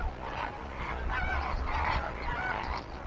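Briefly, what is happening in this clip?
A flock of flamingos in flight, honking and calling constantly in many overlapping short calls.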